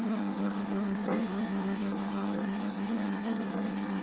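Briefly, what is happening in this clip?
Steady electrical hum with many overtones, picked up by the recording microphone. About eight short sharp clicks are scattered through it, from a computer mouse.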